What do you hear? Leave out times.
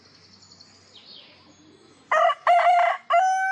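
Roosters crowing.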